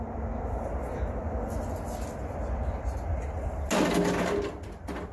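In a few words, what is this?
impact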